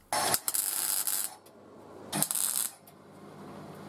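Steel workpiece and pipe-ring pieces being handled, giving two short bursts of metallic scraping and clinking, the first about a second long and the second briefly past the middle.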